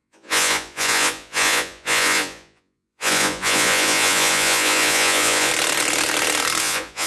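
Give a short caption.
A 20-volt cordless impact wrench hammering on a rusted bolt inside a tractor's battery box, trying to break it loose.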